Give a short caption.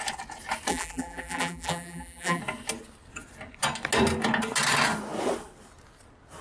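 An adjustable wrench working a nut off a bolt on an old Sears Craftsman welder's terminal: scattered metal clinks and scrapes, with a few sharp metallic knocks.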